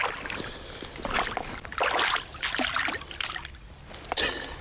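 A hooked channel catfish thrashing and splashing in shallow water at the bank as it is landed: a run of irregular splashes and slaps, the loudest a little over four seconds in.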